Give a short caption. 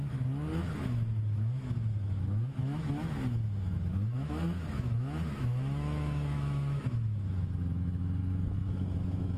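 Vintage snowmobile's two-stroke engine heard from the rider's seat.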